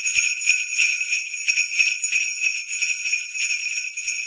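Sleigh bells jingling with quick, continuous shakes, a bright, thin ringing with no low end.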